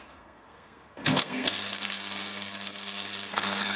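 Angle grinder running against a steel bumper reinforcement bar, throwing sparks as it strips paint off where the bar is to be welded. It starts about one and a half seconds in after a brief knock, with a steady hum under a harsh high hiss, and grows louder a little before the end.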